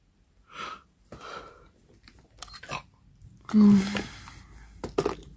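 A person yawning: breathy air through a wide-open mouth, a few wet mouth clicks, then a short voiced groan about four seconds in, the loudest sound, with a brief vocal sound after it.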